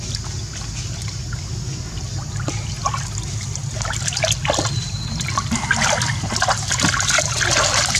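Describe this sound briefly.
Macaques swimming and splashing in a pool.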